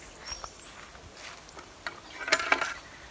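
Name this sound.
bird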